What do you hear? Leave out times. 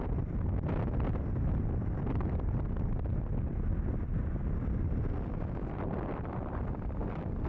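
Wind buffeting the microphone of a moving motorcycle, a loud, steady rumble with the bike's road and engine noise underneath.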